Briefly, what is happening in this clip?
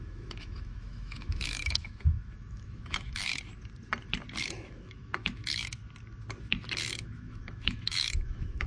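Ratchet wrench clicking in repeated strokes as a very tight nut is worked off.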